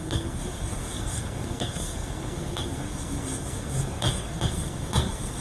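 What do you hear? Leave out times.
Pen tip tapping and clicking against an interactive whiteboard screen while a word is handwritten on it: about a dozen faint, sharp clicks at irregular intervals.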